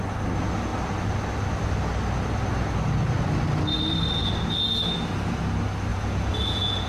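Steady low machine hum, with three brief high-pitched squeals about three and a half, four and a half and six and a half seconds in.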